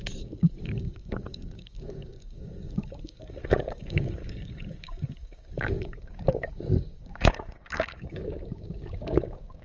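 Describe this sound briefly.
Underwater sound heard through a GoPro dive housing: irregular muffled knocks and thumps with water sloshing, as a diver works steel spear shafts out of a speared yellowfin tuna.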